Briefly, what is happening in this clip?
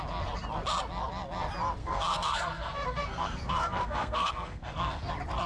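A mixed flock of domestic and Canada geese honking, with many calls overlapping and no let-up.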